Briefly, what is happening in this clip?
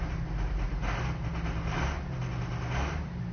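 Tractor diesel engine idling, heard from inside the cab.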